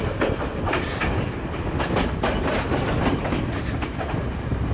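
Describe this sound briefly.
Passenger train carriage running along the track, heard from an open window at the carriage side: a steady rumble with the repeated clatter of wheels over rail joints.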